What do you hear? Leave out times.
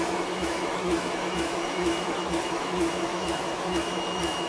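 Ring rolling mill running as it forms a red-hot steel ring between its rotating dies: a steady mechanical drone with a high whine and a fast, regular pulsing.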